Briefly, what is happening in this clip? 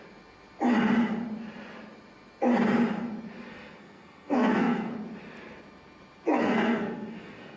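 A man's hard breathing during one-arm dumbbell rows.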